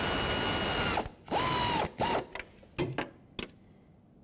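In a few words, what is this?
power tool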